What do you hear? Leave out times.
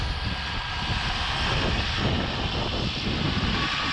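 Kubota B2601 compact tractor's three-cylinder diesel engine working under load while pushing wet, slushy snow with a front plow, growing louder as it comes closer.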